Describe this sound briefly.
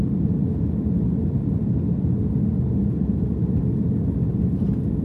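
Steady low rumble of an Airbus A330-203 jet airliner in operation: engine and airflow noise, even in level throughout.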